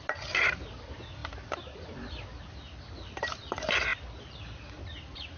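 Birds chirping in short, high, falling notes, with scattered sharp clicks and knocks.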